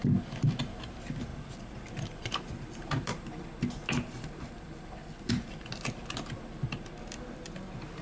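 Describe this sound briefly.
Plastic back cover of a Samsung Galaxy A70 being pried off with a thin plastic pry card: irregular clicks, taps and scrapes as the glued cover is worked loose along the edge.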